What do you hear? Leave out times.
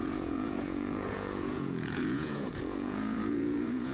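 Motocross dirt bike engine heard from on the bike under race throttle, its pitch climbing and dropping again and again as the rider works the throttle and gears, with wind rush.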